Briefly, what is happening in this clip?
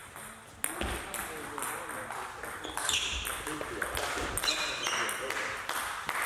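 Table tennis ball clicking off bats and the table in rallies, short sharp ticks in irregular runs, echoing in a sports hall.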